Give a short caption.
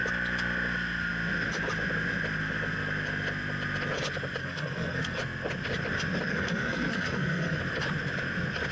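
BMW R1200CL's boxer twin engine pulling the motorcycle uphill, its pitch falling and rising several times as the bike slows and speeds up. Under it runs a steady rush of wind and road noise with frequent short knocks.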